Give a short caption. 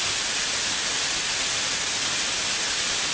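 Rushing water of a canyon creek and waterfall, a steady noise.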